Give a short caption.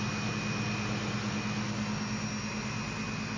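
Ninja blender on its Auto-iQ smoothie program, crushing frozen strawberries and ice.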